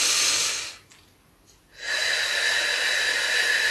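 A woman's demonstration breath for the golden thread pranayama: a sharp in-breath through the nose for about a second, a short pause, then a long, slow out-breath through finely parted lips. The out-breath is a steady airy hiss with a faint thin whistle and is far longer than the in-breath.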